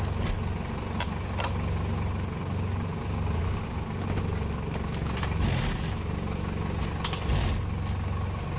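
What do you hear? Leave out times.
Off-road 4x4's engine running steadily at low revs as it crawls over a loose, rocky slate track.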